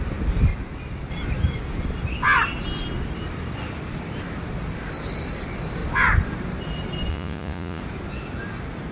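A bird gives two short calls about four seconds apart, and a smaller bird makes a quick run of three high chirps between them.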